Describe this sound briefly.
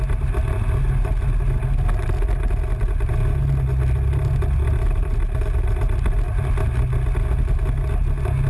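Off-road vehicle's engine running steadily under way on a dirt road, with heavy wind rumble on the microphone throughout.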